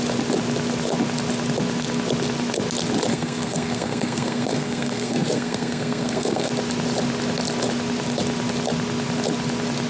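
Red glitter slime, so packed with gold sparkles that it is almost crunchy, being kneaded and poked by fingers: faint, irregular little clicks and pops, a few each second, over a low steady hum.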